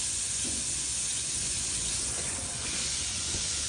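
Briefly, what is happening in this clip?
Lush Mermaid bath bomb fizzing in bathwater: a faint, steady hiss.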